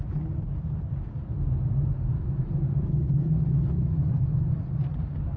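Car engine running with a steady low rumble, heard from inside the cabin.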